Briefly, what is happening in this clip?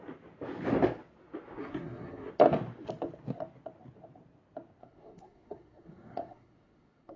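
Hands handling a small silicone cable clip and a thin cable, threading the cable through it: irregular rubbing and rustling with light clicks and knocks.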